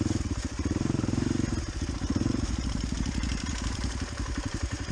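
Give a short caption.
Motorcycle engine running steadily under way, its firing pulses continuous throughout.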